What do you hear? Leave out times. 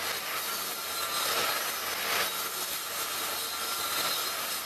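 Table saw running and crosscutting small wooden blocks on a crosscut sled, a loud, steady whine under the cutting noise.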